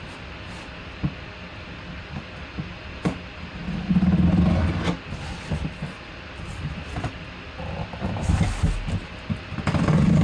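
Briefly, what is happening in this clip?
A cardboard box being cut open along its taped seam with a box cutter and handled.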